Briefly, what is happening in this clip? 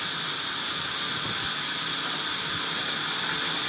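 Sawmill band saw running steadily as timber planks are fed through it, a loud continuous whine with a high hiss.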